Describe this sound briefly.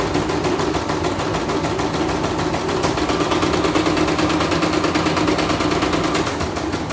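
Portable computerized embroidery machine stitching a design, its needle running in a fast, even rattle of stitches.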